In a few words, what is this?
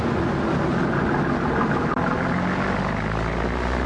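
film soundtrack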